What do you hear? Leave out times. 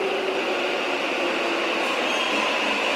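Saitama Railway 9000 series subway train approaching an underground platform: a steady rumble and hiss with a high whine that grows louder.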